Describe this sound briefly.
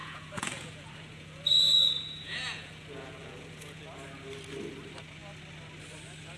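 Volleyball being played: players and spectators calling out, sharp slaps of hands striking the ball, and a few short high whistle blasts, over a steady low hum.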